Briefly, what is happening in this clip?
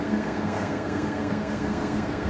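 Industrial spiral dough mixer running, a steady mechanical hum with several constant tones over it.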